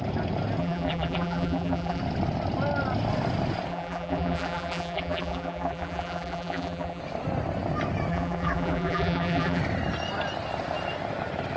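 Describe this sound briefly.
An engine running steadily, with a constant hum and a low rumble, while people talk indistinctly in the background.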